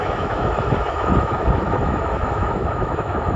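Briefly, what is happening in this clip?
Container freight train rolling steadily past on the rails.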